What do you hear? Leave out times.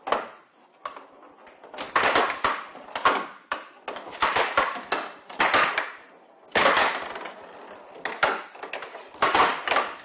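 Showdown rally: the plastic ball, with metal beads inside that rattle, is struck back and forth by wooden bats and bangs off the table's wooden side rails.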